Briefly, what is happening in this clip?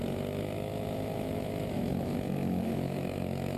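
Briggs & Stratton Animal single-cylinder four-stroke kart engine running on methanol at race pace.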